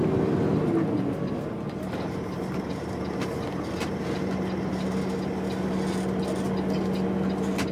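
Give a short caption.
Peterbilt semi-truck's diesel engine heard from inside the cab.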